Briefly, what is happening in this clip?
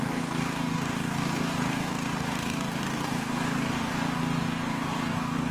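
Small engine running steadily at a constant speed, with a continuous low hum and no changes in pitch or level.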